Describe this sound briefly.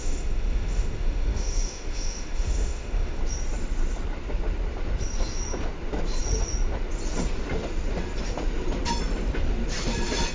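Pafawag EN57 electric multiple unit running at speed, heard from an open window beside the train: a steady rumble of wheels on rail.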